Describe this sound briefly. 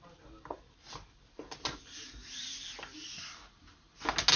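Vinyl wrap film being handled and smoothed by hand.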